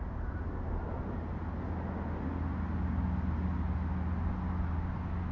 Limerick City, Co. Limerick, Ireland - Western entrance to Ted Russel Park
waiting for World Listeners in Limerick to arrive. Road traffic noise from Condell road, propeller aircraft, industrial noise from across River Shannon.
18 July 2014, 13:40